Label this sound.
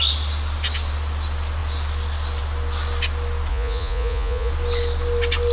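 singing bowl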